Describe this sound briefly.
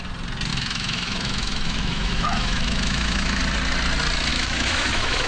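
Small engine running steadily.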